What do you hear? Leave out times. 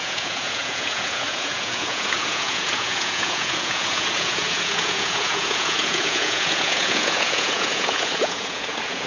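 Water rushing along a shallow concrete stream channel and spilling over a small weir, a steady splashing hiss that grows gradually louder.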